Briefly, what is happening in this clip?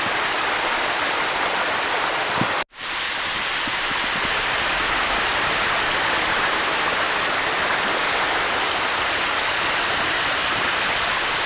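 Small waterfall rushing over rock ledges: a loud, steady hiss of falling water close to the microphone.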